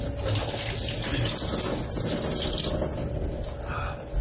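Liquid from a can of corn being poured off into a kitchen sink: faint, irregular splashing and trickling that is strongest in the middle.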